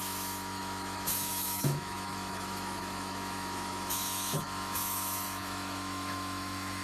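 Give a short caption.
Pneumatic heat press's air valves letting out repeated short, sharp hisses of compressed air as the platen is driven down and lifted.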